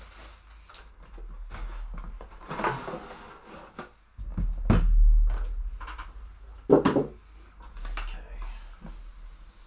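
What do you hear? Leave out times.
Handling and opening a Panini Flawless box: the white cardboard outer box scraping and sliding against the gold briefcase inside, with rustles and scattered thumps on the table.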